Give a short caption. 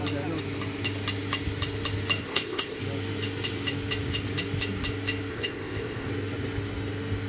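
Steady hum of an automatic mawa kettle's motor-driven stirrer.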